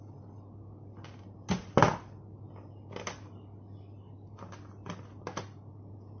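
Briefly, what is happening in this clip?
Scattered small clicks and taps of metal tweezers prying at a small hard plastic earbud housing.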